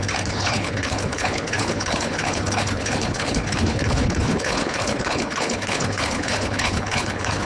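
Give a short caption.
Shoe-sole stitching machine sewing a Dainite rubber sole to the welt: a steady motor hum under a fast, even clatter of the needle stroking.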